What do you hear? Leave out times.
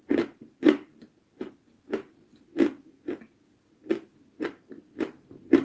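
Close-up chewing of edible chalk with the mouth closed.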